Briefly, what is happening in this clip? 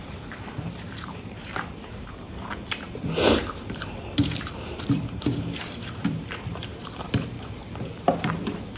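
Close eating sounds of a person chewing and biting through a meal of rice with Bengali fish and vegetable dishes: wet mouth noises and many short sharp clicks.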